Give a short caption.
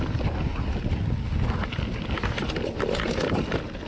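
Enduro mountain bike ridden fast down a dirt forest singletrack: tyres running over dirt and leaves, with frequent short rattles and knocks from the bike over bumps and wind buffeting the microphone.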